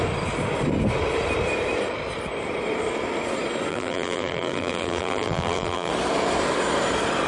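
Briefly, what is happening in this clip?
Radio-controlled scale construction models, a Rába Steiger tractor with dozer blade and a wheel loader, running in dirt with a steady engine-like drone. A few short low thumps come through.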